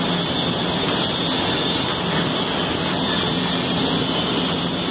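A steady hum and hiss, like running machinery, with a thin high whine over it and no distinct clicks or knocks.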